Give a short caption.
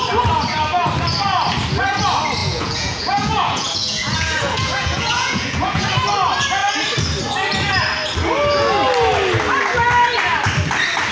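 Basketball game play in a large, echoing gym: the ball bounces on the court floor as players dribble and run, with many short squeaks from sneakers and voices calling out across the hall.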